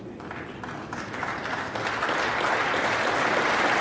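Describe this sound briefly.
Snooker audience applauding a shot.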